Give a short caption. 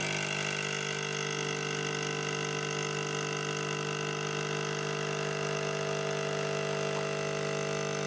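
A few clicks and knocks.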